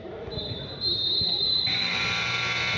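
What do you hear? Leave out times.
Basketball bouncing on a gym's hardwood floor amid unclear voices echoing in the hall.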